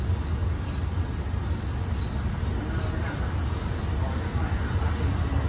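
Low steady rumble of a train at the platform, with small birds chirping over it in short, high, falling notes.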